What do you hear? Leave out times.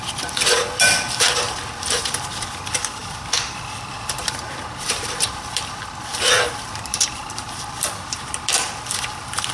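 Thin metal brake pad clips on a BMW 5 Series F10 rear caliper bracket clinking and snapping as they are pressed into place and seated. Irregular small metallic clicks and clinks, some with a brief ring.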